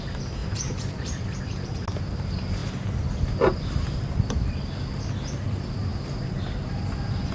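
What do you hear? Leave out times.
Steady high-pitched insect trill, with scattered sharp clicks and rustles from banana leaves being folded and pinned.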